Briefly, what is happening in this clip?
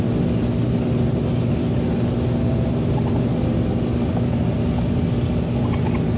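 Steady mechanical hum with a few held low tones and an even level throughout. A few short, high bird chirps come and go over it.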